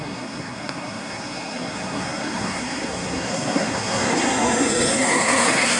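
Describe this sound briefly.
Airbus A320-214's twin CFM56-5B turbofan engines spooling up to takeoff thrust.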